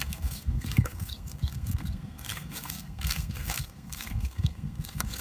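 Irregular rustling and crackling of dry straw stubble over a low, uneven rumble.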